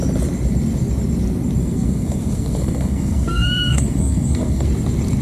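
A baby monkey gives one short, high, arched call about three and a half seconds in, a lost infant calling for its mother, over a steady low rumble.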